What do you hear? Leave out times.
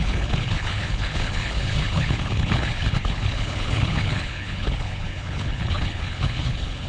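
A Hyosung race motorcycle's engine running hard at racing speed, with wind rushing over the rider's chest-mounted camera.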